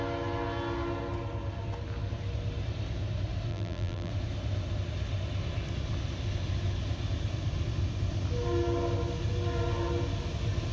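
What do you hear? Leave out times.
Diesel freight locomotive approaching and sounding its horn in several short blasts, some in pairs, over a steady low engine rumble that grows louder as the train nears.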